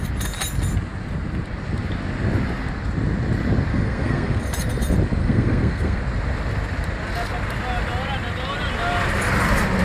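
City traffic at a busy intersection: a steady din of passing buses and cars, with short metallic rattles from the bicycle and its wire basket in the first second and again about five seconds in. Faint voices of people nearby toward the end.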